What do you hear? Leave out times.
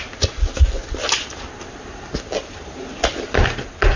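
Photocards and plastic binder sleeves being handled: faint, irregular clicks and crinkles as cards are slid out of and into the pockets.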